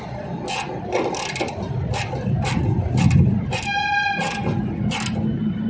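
Irregular metallic clicks and taps of a small socket tool tightening the earth-wire screw by the scooter's battery. A vehicle horn sounds once, briefly, about three and a half seconds in, and is the loudest sound.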